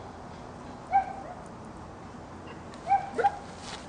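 Border collie giving short, high-pitched whining yips: one about a second in, then two in quick succession near the end.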